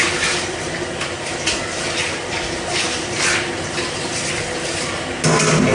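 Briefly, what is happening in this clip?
Pots, dishes and utensils clattering in a stainless-steel kitchen sink while the tap runs.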